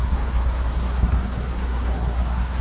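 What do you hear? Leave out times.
Low rumble of wind on the microphone, with the faint steady drone of an RC P-40 warbird's propeller, an APC 14x12 driven by a brushless electric motor, flying at half throttle.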